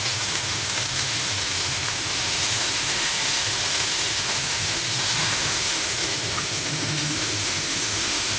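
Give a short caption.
Chicken wings frying in hot oil in a wok, a steady sizzle.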